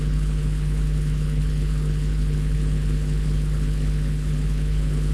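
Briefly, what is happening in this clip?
Steady low electrical hum with several fixed tones under a constant hiss, the self-noise of a nest-box webcam's audio feed.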